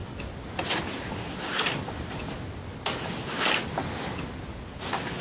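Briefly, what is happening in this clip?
Paper pages of a comic book being turned and smoothed by hand.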